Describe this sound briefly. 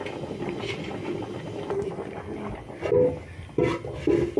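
Peas boiling in water in an aluminium pot with a steady bubbling.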